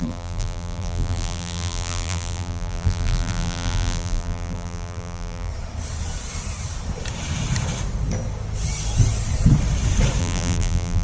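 Rottne H21D forestry harvester at work: its John Deere 9-litre diesel engine runs with a steady low rumble, and stretches of high hissing come and go over it.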